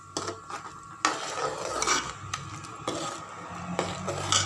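Metal spoon stirring thick gravy in an open aluminium pressure-cooker pot, with a few short scrapes and knocks against the pot spread through the stirring.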